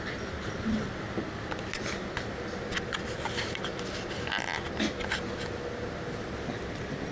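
Kittens scuffling at play on carpet and a heap of clothes: scattered light clicks and rustles, the sharpest single click about two seconds in and a short flurry of scuffling about halfway through, over a steady low hiss.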